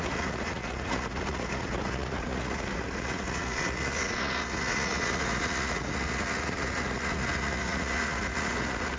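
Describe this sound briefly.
Speedboat's outboard motor running steadily at speed, with the rush of water and spray from the hull and wake.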